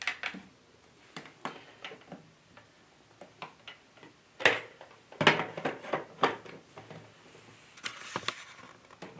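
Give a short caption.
Irregular clicks and knocks of hard plastic and metal parts of a Bernina sewing machine being handled and fitted back together after cleaning, with a brief rubbing hiss between the louder knocks.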